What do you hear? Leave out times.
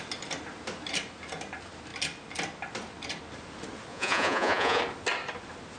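Irregular metallic clicks and clanks.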